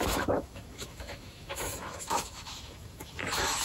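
Pages of a large paper photo booklet being handled and turned by hand: a few faint paper rustles and flicks, the loudest at the start, a sharp one a little past the middle and a longer rustle near the end.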